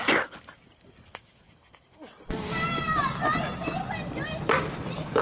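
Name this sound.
voices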